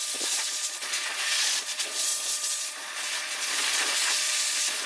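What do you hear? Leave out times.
Dog-grooming blow dryer blasting air onto a wet puppy's coat: a steady rush of air with a faint motor whine, swelling and easing as the nozzle moves over the coat.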